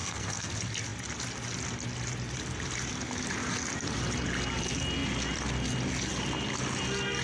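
A thin stream of water pouring and splashing, first over grapes on a metal tray, then over small brinjals in a plastic colander as hands rub them clean. The sound cuts off abruptly near the end.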